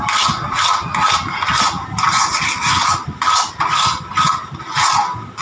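Thick besan-and-suji sweet mixture being stirred and scraped around a kadhai off the flame, in an even rhythm of about two scraping strokes a second. The stirring lets the steam out so the mixture firms up before it is set.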